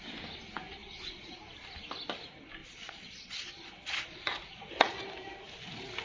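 Hands mixing food in a large metal pot, with scattered clinks and knocks of the pot and steel bowls; the sharpest knock comes about four and a half seconds in.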